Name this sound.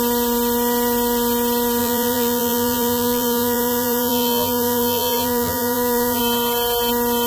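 engraving tool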